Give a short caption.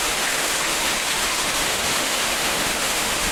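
Steady rain falling, an even hiss with scattered single drops tapping close by.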